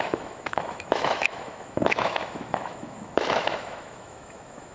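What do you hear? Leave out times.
Fireworks going off: a few sharp small pops.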